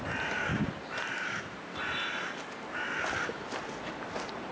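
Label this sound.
crow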